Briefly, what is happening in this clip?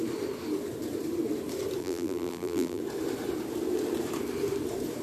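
Many domestic racing pigeons cooing together, a steady overlapping chorus with no breaks.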